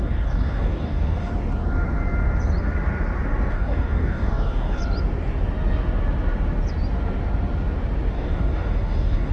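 Steady low outdoor rumble with faint short high chirps scattered through it.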